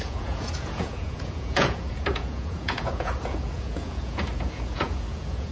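Scattered light plastic clicks and taps from a plastic engine-bay trim panel being handled and fitted back into place, about half a dozen, the sharpest about one and a half seconds in, over a steady low rumble.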